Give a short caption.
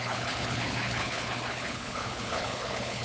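Several O gauge model trains running on tubular track: a steady whir of the motors mixed with the rattle of wheels over the rails.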